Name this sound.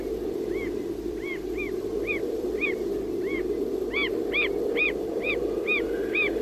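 animal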